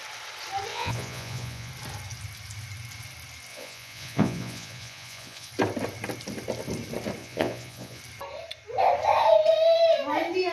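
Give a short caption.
Chicken chapli kebabs sizzling as they fry in oil on a flat iron tawa.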